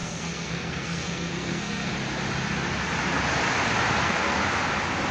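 Road traffic: a car drives past, its tyre and engine noise swelling and fading about three and a half seconds in, over a low steady engine hum.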